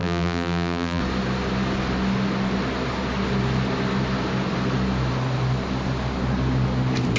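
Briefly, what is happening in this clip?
Large metal floor fan switching on suddenly at full speed and running loudly, with a steady rush of air over a low hum.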